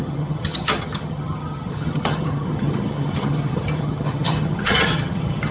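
13 mm ratchet wrench tightening the centre bolt of an electric wheelchair's hub motor: scattered, irregular clicks and small metal taps, the loudest near the end, over a steady low hum.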